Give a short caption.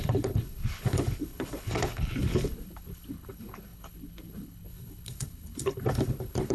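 Handling noise of an angler preparing bait on a boat deck.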